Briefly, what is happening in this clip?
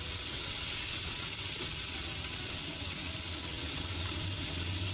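Sliced green bell peppers sizzling as they fry in a nonstick frying pan, turned with chopsticks.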